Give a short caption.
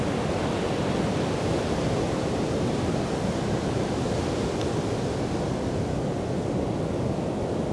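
Sea surf breaking and washing up a sandy beach.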